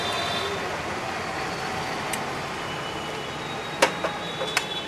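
Steady street-stall background noise like passing traffic, with a few sharp metal clinks about four to five seconds in as a steel ladle knocks against the serving tray and plate.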